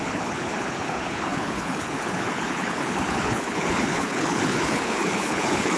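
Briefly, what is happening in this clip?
Rushing water of a stream, a steady noise that grows slowly louder.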